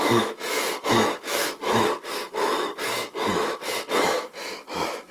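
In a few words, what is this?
breathing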